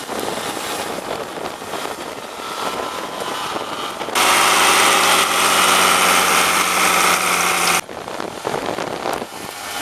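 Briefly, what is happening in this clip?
Tractor engines running steadily as they pull soil bed-forming implements through a field, heard in a series of clips that change abruptly several times.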